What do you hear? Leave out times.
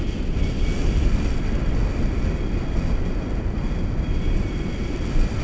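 Wind rushing over the microphone of a pole-mounted action camera on a tandem paraglider in flight, a steady low rumble.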